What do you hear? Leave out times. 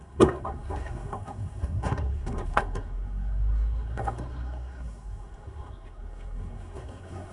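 Irregular knocks and clicks of a brake bias adjuster and its metal mounting plate being worked into a car's dashboard framework, over a low steady rumble.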